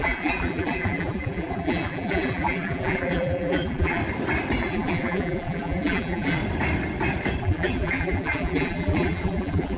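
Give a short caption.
Passenger coaches of a departing train rolling past along the platform: a steady rumble of wheels on rail with frequent short clicks as the wheels cross rail joints.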